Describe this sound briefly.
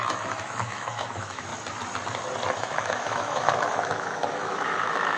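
Heljan OO gauge Class 17 model diesel locomotive running on track: a steady whirr from its motor and gears, with light clicks as the wheels pass over the track joints and points. It runs smoothly, without the pulsating vibration that came from its wobbling flywheels, now that they sit true.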